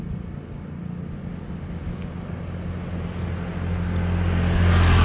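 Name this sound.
vehicle engine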